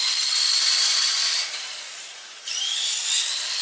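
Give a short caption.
Tamiya TT-01 radio-controlled car with a Tamiya Light-Tune brushed electric motor, whining as it drives. Each burst of throttle gives a rising whine that cuts off, over and over, louder as the car passes close.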